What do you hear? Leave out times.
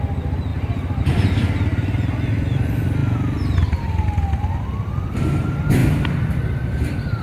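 Small motorcycle engine running under a learner rider, its whine slowly rising and falling as the throttle is opened and eased off, over a steady low hum.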